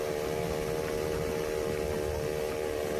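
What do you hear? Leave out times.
Two-stroke chainsaw engine mounted on a bicycle, running under load as the bike is ridden.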